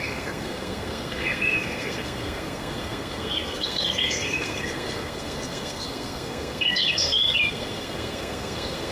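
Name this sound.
bird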